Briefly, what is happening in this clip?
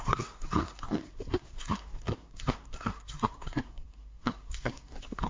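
Close-miked crunching and chewing of hard frozen green pieces.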